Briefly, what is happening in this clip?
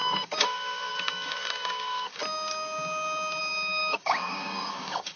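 Stepper motors of a Shapeoko Pro XXL CNC router whining as the gantry makes a series of jog moves.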